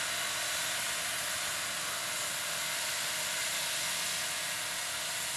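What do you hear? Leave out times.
New Holland T7.290 tractor's six-cylinder diesel running steadily under load while pulling a Horsch Serto 12 SC seed drill, with a steady hiss over the engine.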